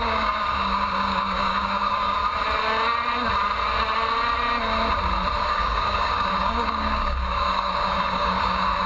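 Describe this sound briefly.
KZ2 shifter kart's 125 cc two-stroke engine heard from on board at racing speed, its revs rising and falling again and again around the lap.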